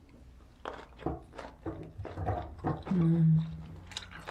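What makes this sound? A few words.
human voice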